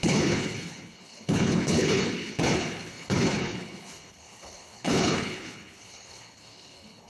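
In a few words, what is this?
punching bag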